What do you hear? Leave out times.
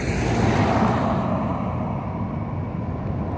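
Road traffic: a steady rumble with vehicles passing one after another, each swelling and fading.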